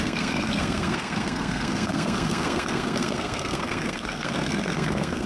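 Fishing boat's engine running steadily, with light scattered clicks over it as the net and fish are handled.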